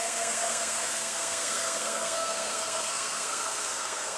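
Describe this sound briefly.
Electric jet surfboard's motor and jet drive running flat out as it passes: a steady whine over the hiss of water spray.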